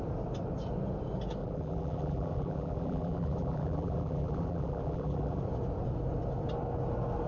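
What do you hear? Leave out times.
Steady road and engine noise inside a moving vehicle's cabin at freeway speed, a constant low rumble with a faint hum.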